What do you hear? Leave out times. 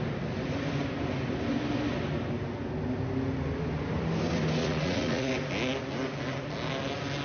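Several three-wheeled ATVs racing on a dirt flat track, a Honda ATC250R among them.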